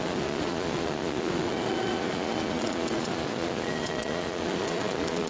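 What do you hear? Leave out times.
Steady hum and whir of a stopped Meitetsu 4000-series electric train's air conditioning and auxiliary equipment, with several steady low tones under an even hiss, in the echoing underground station.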